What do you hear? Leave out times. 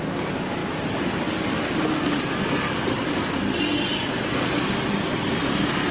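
Riding a motorbike through city traffic: steady road and wind noise with the engine note drifting up and down as it speeds up and slows. A few brief high-pitched sounds cut through.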